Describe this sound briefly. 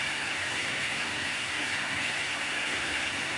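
Numatic Henry canister vacuum cleaner running continuously, its motor giving a steady rushing hiss over a low hum that never changes in pitch or level.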